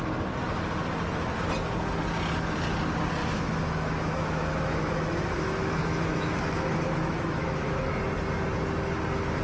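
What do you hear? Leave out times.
Diesel engine of farm harvest machinery running steadily at working speed.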